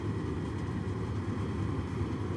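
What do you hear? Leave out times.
Malkit 997 combine harvester running while cutting.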